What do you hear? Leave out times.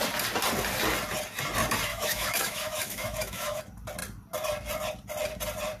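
Wire balloon whisk stirring flour into melted butter and milk in a metal saucepan for a white sauce. It makes a continuous rapid scraping, with the wires clinking and ringing against the pan.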